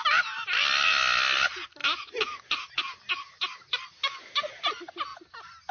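A loud drawn-out cry lasting about a second, then a person laughing in quick, repeated bursts, about three a second.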